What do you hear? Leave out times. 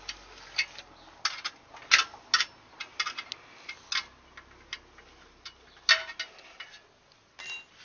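Metal clicks and clinks of an open-end wrench and steel bolts as the LNB support arm of a DirecTV satellite dish is tightened by hand.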